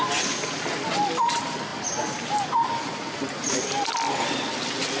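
A string of short, high animal calls, about one every half second to a second, over a thin high steady whine that comes and goes, with a few sharp clicks.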